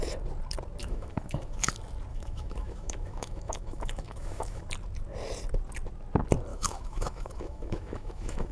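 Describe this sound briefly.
Close-miked crunching and chewing of a crispy deep-fried samosa, with a dense run of sharp crackles and wet mouth sounds throughout, sped up to double speed.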